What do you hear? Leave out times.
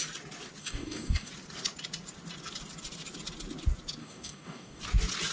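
Metal turbocharger parts handled with gloved hands: scattered faint clicks, taps and rustles as the wastegate actuator is fitted and its bolts are run in with a hand tool.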